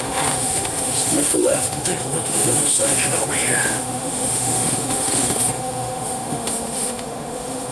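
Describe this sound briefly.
Low, steady car-cabin rumble with a faint constant hum and occasional small clicks and knocks.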